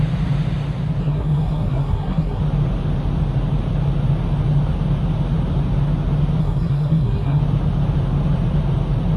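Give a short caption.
Steady low drone of the ferry Sunflower Murasaki's engines and machinery heard from an open deck with wind on the microphone while the ship lies at the quay.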